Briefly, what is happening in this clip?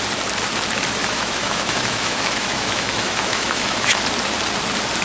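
Steady rain falling, dotted with a few sharper single drops.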